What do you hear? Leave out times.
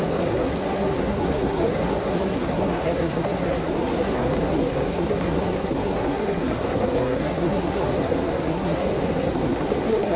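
Aircraft engine running steadily, heard from on board: a constant loud hum with a few steady low tones that do not change.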